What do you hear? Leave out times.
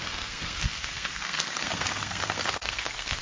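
Steady rain falling on leaf litter and ground, an even patter with scattered sharp ticks of single drops.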